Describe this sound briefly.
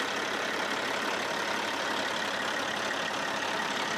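Caterpillar 475-horsepower diesel truck engine idling steadily, heard close up.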